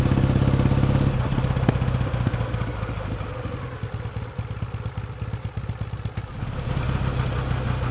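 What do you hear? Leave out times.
Kawasaki W1 Special's vertical-twin engine and exhaust on the move.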